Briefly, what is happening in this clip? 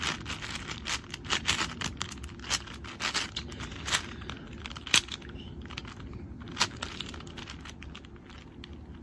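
Plastic layers of an X-Man Shadow V1 M 6x6x6 speedcube being turned rapidly in a speedsolve.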